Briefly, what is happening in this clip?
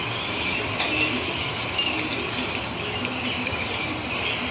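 Steady high-pitched trilling of night insects such as crickets, continuous throughout, with a few faint soft ticks.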